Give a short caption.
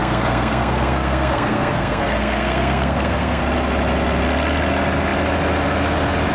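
Eight-wheel-drive Tatra trial truck's diesel engine working under load as it crawls through mud and water.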